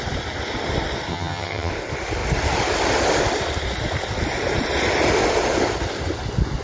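Small waves washing onto a sandy shore, the surf swelling and easing in a slow rhythm, with wind buffeting the microphone as a low rumble.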